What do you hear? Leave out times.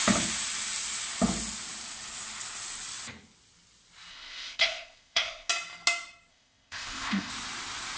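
Thin milk-pancake batter sizzling in a hot frying pan.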